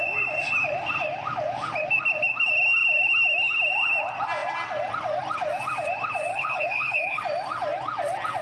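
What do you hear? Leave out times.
Emergency vehicle sirens.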